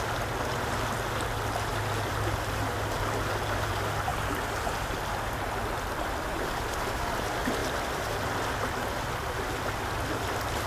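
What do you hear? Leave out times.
Steady rush of flowing stream water.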